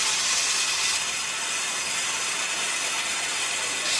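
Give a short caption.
Narrow-gauge steam locomotives Palmerston, Welsh Pony and Prince, three small George England tank engines, moving slowly with a continuous steam hiss from open cylinder drain cocks.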